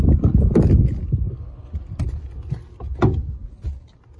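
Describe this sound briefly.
Pickup truck rear door being unlatched and pulled open.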